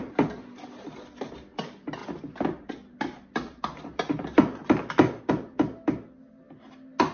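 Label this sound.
potato masher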